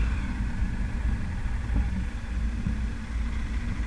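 Motorcycle engine running steadily as the bike rides uphill, with a heavy low rumble of wind on the microphone underneath.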